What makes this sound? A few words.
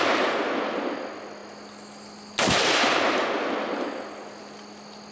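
rifle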